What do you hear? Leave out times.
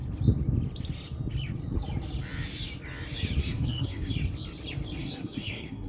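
A flock of mynas calling, a busy mix of short chirps and harsher squawks, overlapping without pause.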